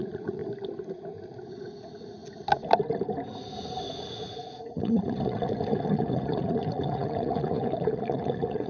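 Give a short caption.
Scuba diver breathing through a regulator underwater.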